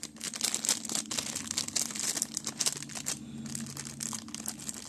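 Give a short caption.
Clear plastic bag crinkling and rustling in irregular crackles as hands unwrap a bass-treble tone control circuit board from it.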